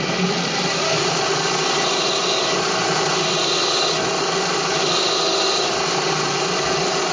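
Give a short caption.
Milling machine spindle running an engine-turning tool pressed into fine valve-grinding paste on a cast aluminium plate, the abrasive grinding a swirl pattern into the metal.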